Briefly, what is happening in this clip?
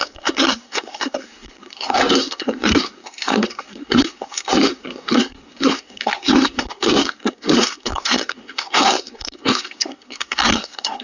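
Biting into a hard block of frozen ice and chewing it: loud, crisp crunches in quick irregular runs, with short pauses between bites.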